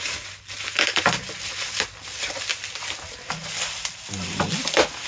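Plastic bubble wrap crinkling and rustling as it is pulled off a small boxed ornament, with scattered sharp crackles; the loudest crackle comes near the end.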